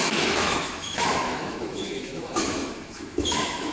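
Badminton rackets striking a shuttlecock during a doubles rally: a hard jump smash at the start, then three more sharp hits roughly a second apart. Each hit echoes briefly in the large indoor hall.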